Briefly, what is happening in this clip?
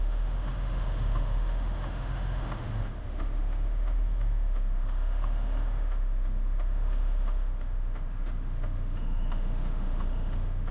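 Renault T High 520 truck's six-cylinder diesel engine running with a steady low rumble.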